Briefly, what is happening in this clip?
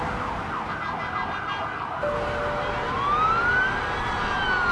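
Emergency vehicle siren over traffic noise. The siren first sounds as a fast repeating yelp.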